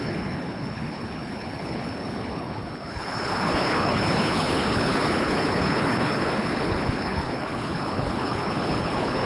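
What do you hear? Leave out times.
Ocean surf.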